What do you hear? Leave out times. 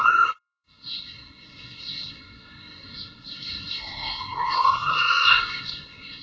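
Captive snowcock calling.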